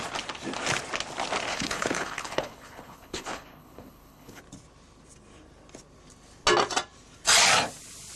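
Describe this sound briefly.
Coarse tobacco pouring out of a paper sack onto a heap.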